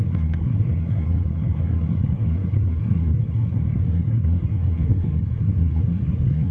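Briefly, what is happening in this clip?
Cabin noise of a Boeing 787-9 at takeoff power: a steady low rumble of the engines and rushing air as the airliner lifts off and climbs.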